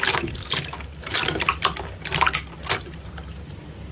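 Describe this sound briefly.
Hands squishing, pressing and stretching slime, making a run of sticky clicks and pops.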